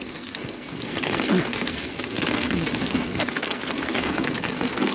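Mountain bike tyres rolling down a dirt trail: a steady gritty crackle of tyres over loose gravel and rough ground.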